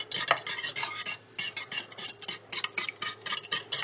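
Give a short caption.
Wire whisk beating thick creamed soup and broth in a slow cooker's crock: fast, rhythmic clicking and scraping of the wires against the pot, with a couple of brief pauses.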